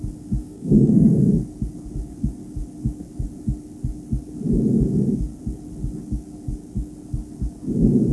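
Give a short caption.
A woman's heartbeat heard through a stethoscope on the chest: a regular run of low, dull lub-dub thumps.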